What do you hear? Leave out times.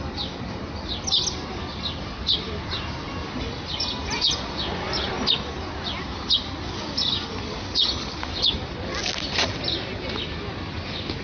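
A bird chirping over and over.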